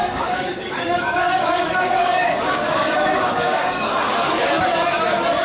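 Indistinct chatter of many people talking at once in a hall, with no single voice standing out.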